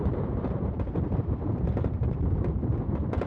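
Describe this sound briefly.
Toyota 4Runner driving on a dirt forest road, heard from inside the cab: steady engine and tyre noise with a few knocks from the rough surface.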